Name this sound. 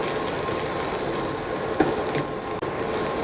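frying pancake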